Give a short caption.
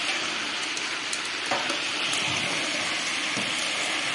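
Meat for plov sizzling and frying in hot oil in a large iron kazan, the browning stage of the dish. It is stirred with a long-handled skimmer, with a few sharp knocks against the pot.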